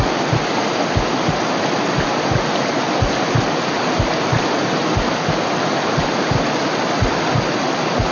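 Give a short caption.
A small rocky mountain stream rushing and splashing over boulders in a small cascade, in one steady, unbroken flow.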